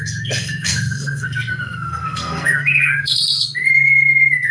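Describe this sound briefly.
Young male white-rumped shama singing from its cage: varied whistled phrases and quick trills that leap up and down in pitch, with short pauses between them.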